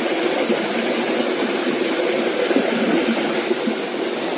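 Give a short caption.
Shallow rocky stream rushing over stones and small cascades.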